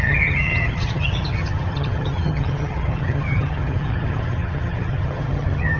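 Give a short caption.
Grand Central Class 180 Adelante diesel multiple unit standing with its engines idling, a steady low hum.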